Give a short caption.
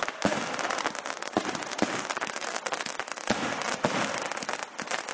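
Fireworks barrage going off: dense, continuous crackling from gold crackle bursts, with scattered louder bangs.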